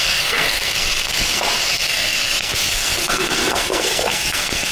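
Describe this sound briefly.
Mustard oil sizzling steadily in a kadai under frying potatoes, onions and freshly added ground spices, with a few sharp ticks and pops scattered through the hiss.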